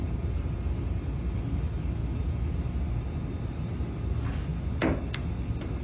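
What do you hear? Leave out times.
Micro spot dent-repair welder tacking pulling keys onto a car's steel panel.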